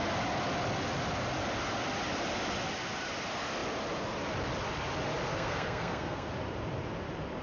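Shockwave jet truck's three Pratt & Whitney J34 jet engines at full power with afterburners lit, a loud, even rush of noise as the truck launches and passes. Near the end the sound dulls and fades as the truck goes away down the track.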